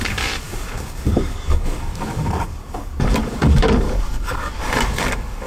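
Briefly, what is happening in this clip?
Fabric curtains being hung up inside a van.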